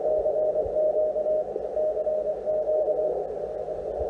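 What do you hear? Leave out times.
ICOM IC-746 HF transceiver receiving CW through its DSP audio peak filter: a narrow, low-pitched receiver hiss with a Morse code note keyed on and off.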